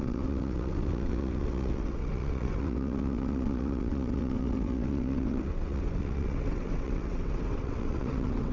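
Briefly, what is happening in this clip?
Harley-Davidson Ultra Limited's Milwaukee-Eight 114 V-twin running at open throttle as the heavy touring bike accelerates up to speed. The engine is under hard load, and its note shifts in pitch a few times.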